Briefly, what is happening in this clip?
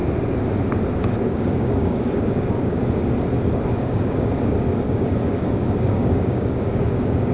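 Inside a Scania Citywide LF articulated low-floor city bus, a steady low drone of the running bus, heard close to the articulation bellows.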